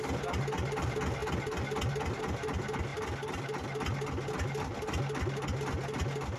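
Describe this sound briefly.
Small wooden fishing boat's engine idling steadily with an even, fast low chugging.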